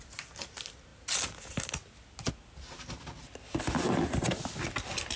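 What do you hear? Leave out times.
Cardboard trading-card booster boxes and pack wrappers being handled: scattered taps, clicks and crinkling.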